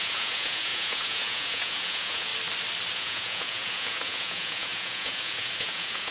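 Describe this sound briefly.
Pork chops and vegetables sizzling in a steel plough-disc pan over a wood fire, with a utensil scraping and clicking against the pan as the food is turned and stirred.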